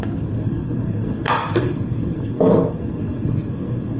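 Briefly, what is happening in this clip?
Kitchen clatter: about five scattered light knocks and clinks of utensils or cookware.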